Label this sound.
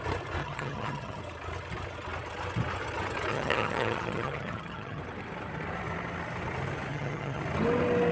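tractor engine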